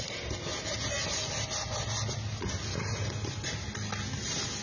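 Fingers rubbing over cardstock to press down a freshly taped join, a rapid run of short swishing strokes, with a couple of light knocks of the card against the desk.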